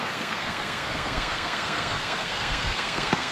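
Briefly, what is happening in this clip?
Steady, even hiss of water outdoors, with a few faint knocks.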